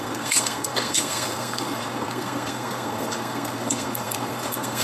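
Knife blade clicking against the TV's metal chassis and foil tape while it is worked under the tape to pry it up: two sharp clicks in the first second or so, then a few faint ticks over a low steady hum.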